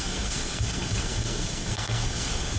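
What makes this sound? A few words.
computer mouse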